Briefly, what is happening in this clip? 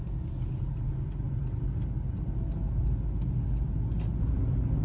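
Road and engine noise inside a moving car's cabin: a steady low rumble, with a few faint clicks.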